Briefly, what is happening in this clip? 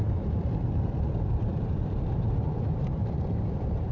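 Steady rumble of a car driving at speed on a paved road, the engine and tyre noise heard from inside the cabin.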